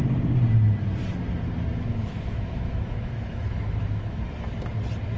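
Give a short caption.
Car engine and road noise heard from inside the cabin while driving slowly, a low steady rumble with the engine hum rising and falling several times as the car speeds up and slows.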